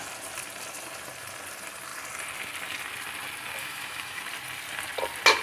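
Dried red chillies frying in a little oil in a nonstick kadai, with a steady sizzle as a wooden spatula stirs them. A sharp knock sounds near the end.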